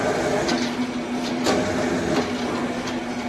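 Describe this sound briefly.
Drill press running steadily with a countersink bit, with bursts of cutting, scraping and clicking as it countersinks the holes in a steel vise jaw and chips are brushed away.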